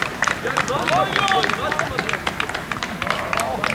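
Distant shouting voices of players and spectators across an open football pitch, over a scatter of sharp, irregular claps.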